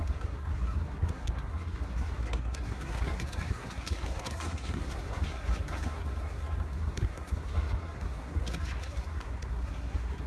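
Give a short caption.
Shoreline ambience: a low wind rumble on the microphone over the wash of seawater, with a few faint scattered clicks.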